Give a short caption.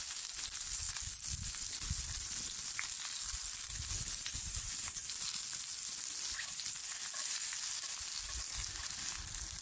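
Sausage and vegetable slices sizzling in a hot cast-iron skillet over campfire coals: a steady, high frying hiss with small ticks and pops.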